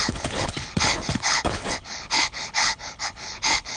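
A young child's voice panting in quick breaths, about three a second, out of breath from running.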